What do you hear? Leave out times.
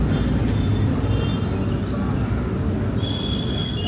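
Chain-hung playground swing squealing in the rhythm of a child's swinging.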